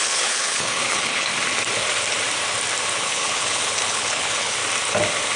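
Diced celery and carrots sizzling steadily as they sear in clarified butter in a hot stainless steel pot, a constant frying hiss with small crackles. A single light knock comes about five seconds in.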